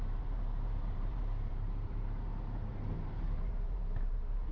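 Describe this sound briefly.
Peterbilt 337 tow truck's diesel engine idling steadily, heard from inside the cab.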